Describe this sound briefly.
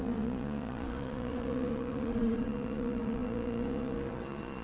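Liebherr A913 Compact wheeled excavator's engine and hydraulics running steadily under load, a constant hum whose pitch dips briefly now and then as the grading beam is worked.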